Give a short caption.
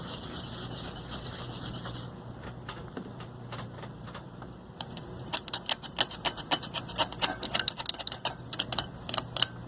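Toothbrush bristles scrubbing corrosion off a circuit board.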